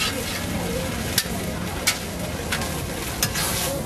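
A flatbread sizzling steadily as it fries on an oiled flat-top steel griddle, with sharp clicks of metal tongs and a spatula against the plate several times. Near the end the sizzling swells briefly as a slice of ham is pressed onto the hot griddle.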